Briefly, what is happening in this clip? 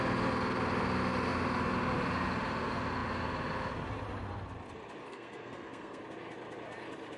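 Diesel truck engine running as big rigs move about.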